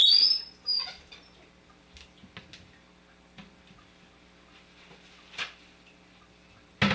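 A chair creaking as someone gets up from it: a short high squeak about half a second in, and a weaker one just after. Near the end come two short noisy sounds.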